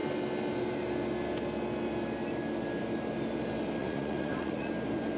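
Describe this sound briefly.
Cabin noise of a Boeing 737 climbing after takeoff: the turbofan engines and the air rushing past make a steady, loud rush, with a few steady hums.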